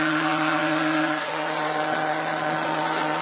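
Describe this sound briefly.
Backpack leaf blower engine running steadily at a constant pitch.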